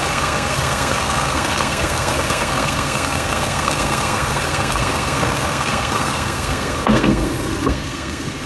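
Crab, ground pork and bottle gourd stew simmering in a pan, a steady bubbling. About seven seconds in, a glass pot lid is set on the pan with a clank and a second lighter knock, and the bubbling is muffled after that.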